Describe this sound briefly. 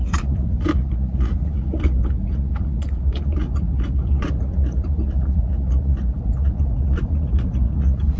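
A person chewing cooked green beans close to the microphone, with irregular short crunches and wet mouth clicks over a low steady hum.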